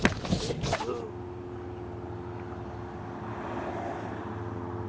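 Knocks and jolts from inside the Land Rover LR4's cabin as it bounces across rough, muddy ground for about a second. Then it cuts abruptly to a steady hum of the parked LR4's engine idling.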